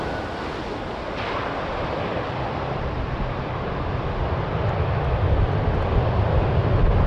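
Jet noise from a British Airways Embraer 190's two turbofan engines as the airliner touches down and rolls out along the runway, a steady rushing sound fading as it moves away. Near the end it grows louder again, with a low rumble.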